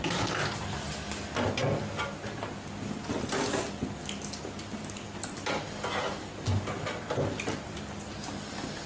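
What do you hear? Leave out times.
A person eating rice and chicken curry by hand from a steel plate: close-up chewing and mouth sounds mixed with scattered small clicks and scrapes of fingers and food against the metal plate.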